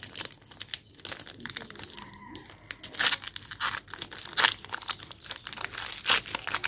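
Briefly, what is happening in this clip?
Chocolate bar wrapper being torn open by hand.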